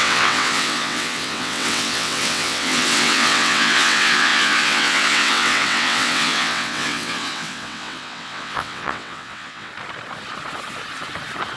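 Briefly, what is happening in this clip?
Electric freight train with an E.474 locomotive hauling container wagons passes through the station.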